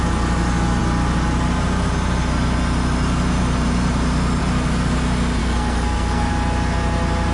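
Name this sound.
sawmill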